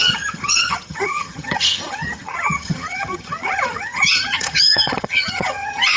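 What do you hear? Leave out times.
Litter of six-day-old puppies squeaking and whimpering as they crawl and nurse on their mother, many short rising-and-falling squeals overlapping, in two busier spells.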